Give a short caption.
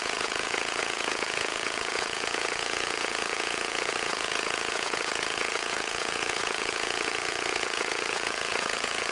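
A Saito FA-65 four-stroke glow engine turning a 12x6 propeller runs steadily at high speed on its first run after a rebuild.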